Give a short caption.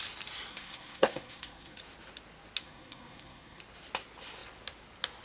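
Handling noises of an RJ45 Ethernet plug and a plastic-handled crimping tool.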